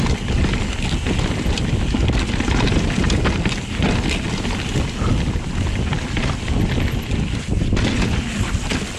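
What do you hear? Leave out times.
Mountain bike ridden fast down a dirt forest trail: tyres rolling over dirt with wind noise on the microphone, and frequent knocks and rattles as the bike hits bumps and roots.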